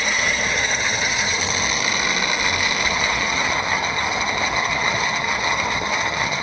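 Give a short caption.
Freewing radial engine sound module playing a simulated radial piston engine running at idle through the model's onboard speaker.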